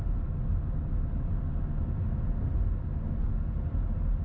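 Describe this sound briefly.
Steady road and engine noise of a car driving, heard from inside the cabin: a low rumble with a faint hum that comes and goes.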